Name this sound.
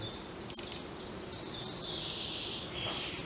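pied flycatcher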